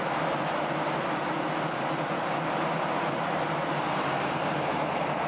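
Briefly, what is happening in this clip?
Jet airliner cabin noise in flight: a steady, even rush of engine and airflow noise.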